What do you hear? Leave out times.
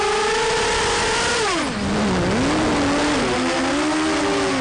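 Motor and propeller of a radio-controlled park-flyer model, very close and loud. It whines continuously, its pitch rising and falling with the throttle, and drops sharply several times before climbing again.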